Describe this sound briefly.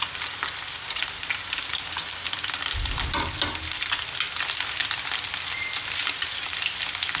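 Flour-coated chicken wings shallow-frying in hot oil over high heat in a nonstick frying pan: a steady sizzle that slowly grows louder.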